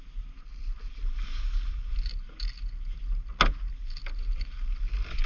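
Water lapping and sloshing against a plastic kayak hull over a low steady rumble, with sharp knocks of handling on the kayak about three seconds in and again near the end.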